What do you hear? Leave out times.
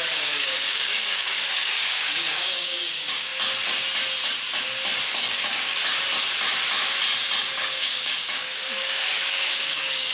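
Handheld electric power tool running steadily against stainless steel railing, a constant motor whine under a gritty rubbing hiss. The pitch sags briefly several times as the tool is pressed into the metal.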